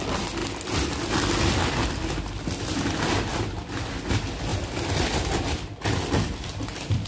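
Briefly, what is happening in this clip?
Gift wrapping paper being ripped and crumpled off a cardboard box, a dense crackling rustle.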